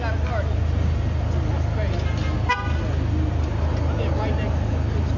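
A car horn gives one short toot about two and a half seconds in, over a steady low rumble of cars in the street, with voices talking in the background.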